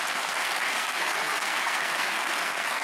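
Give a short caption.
A large audience applauding.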